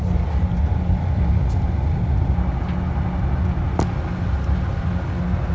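Steady low drone of a patrol boat's engines working as she comes alongside another vessel. One sharp click sounds about two-thirds of the way through.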